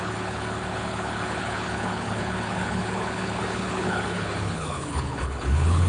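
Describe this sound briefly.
Shantui crawler bulldozer's diesel engine running steadily.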